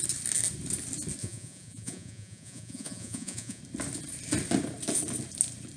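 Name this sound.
handbag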